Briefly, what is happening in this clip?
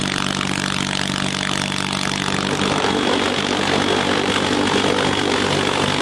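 CH-53K King Stallion heavy-lift helicopter heard from inside the cabin with the rear ramp open: its engines, rotor and gearbox make a loud steady drone with a thin high gearbox whine.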